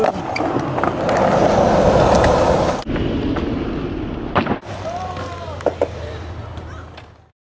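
Skateboard wheels rolling on concrete, then a sharp clack about four seconds in as the board lands a jump, followed by a couple of smaller knocks. Voices call out briefly after the landing, and the sound fades out near the end.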